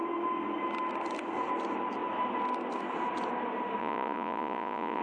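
Airbus A380's four turbofan engines at takeoff power as the airliner climbs out overhead: a loud, steady roar with a high whine that sinks slightly in pitch.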